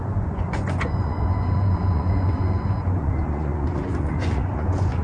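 Honda CR-V's engine idling with a steady low hum. A click about half a second in is followed by a faint, high, steady tone lasting about two seconds, and a few lighter clicks come near the end.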